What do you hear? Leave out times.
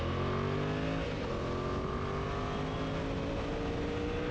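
Yamaha MT-07's 689 cc parallel-twin engine accelerating hard through the gears.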